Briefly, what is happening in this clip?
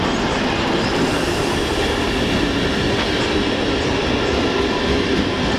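SN84 diesel railcar set rolling past as it pulls into the station, its diesel engine running and its wheels clacking over the rail joints and points. The sound stays steady and loud throughout.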